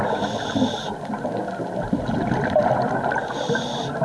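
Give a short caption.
Underwater recording of a scuba diver's regulator breathing.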